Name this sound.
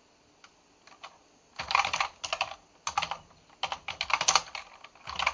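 computer keyboard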